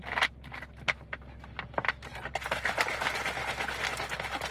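Mentos going into a 2-litre plastic bottle of Diet Coke: a few clicks and crinkles, then from about two and a half seconds in a steady fizzing hiss with fine crackling as the soda foams up.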